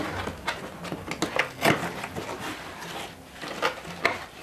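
Cardboard shipping box being pulled apart and handled: an irregular run of rustles, scrapes and sharp knocks, the loudest a little under two seconds in.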